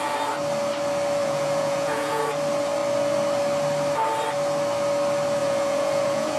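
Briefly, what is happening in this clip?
Vertical band saw running with a steady hum and hiss while cutting a block of bog oak.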